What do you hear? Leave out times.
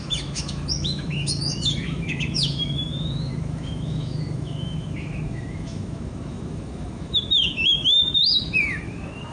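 Caged decoy oriental magpie-robin singing: a long run of varied, quick whistled phrases with short gaps, and two sharp loud notes along the way.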